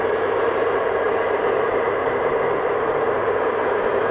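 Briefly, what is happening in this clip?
O-scale model of a Romanian Electroputere A-558 diesel locomotive running: a steady drone holding the same level throughout, with voices murmuring underneath.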